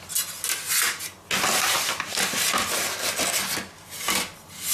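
Irregular rubbing and scraping with a few light knocks as a metal pizza peel is brought in and handled beside a wooden board.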